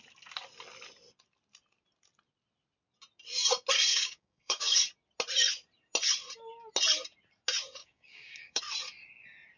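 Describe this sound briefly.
A long metal spatula scraping and clanking against an iron kadai and a steel bowl as fish curry is scooped out.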